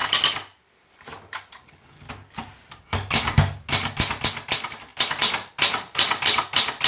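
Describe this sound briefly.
Triumph Tippa manual portable typewriter being typed on: runs of quick, sharp key strikes with short pauses between them.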